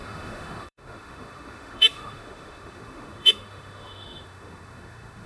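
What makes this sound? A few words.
motorcycle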